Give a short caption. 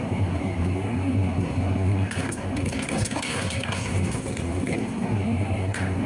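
Steady low background hum.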